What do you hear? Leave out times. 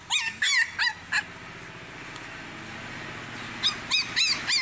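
Puppy whimpering.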